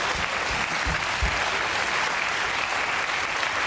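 Studio audience applauding, a steady wash of clapping, with a few low thumps in the first second and a half.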